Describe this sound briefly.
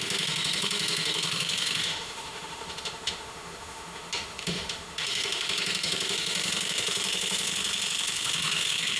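Wood lathe spinning a green walnut bowl blank while a turning tool hollows out the inside, the cut running in long passes.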